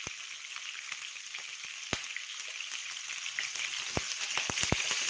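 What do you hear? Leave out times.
Raw chicken pieces sizzling skin-side down in hot oil in a frying pan as they are seared to brown.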